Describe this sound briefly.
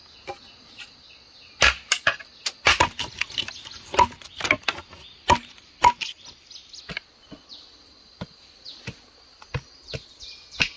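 Bamboo being chopped.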